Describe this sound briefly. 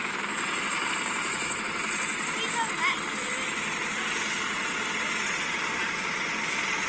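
Military helicopters, a tandem-rotor Chinook with Apache escorts, flying past in formation: a steady rotor drone heard through window glass, mixed with people's voices.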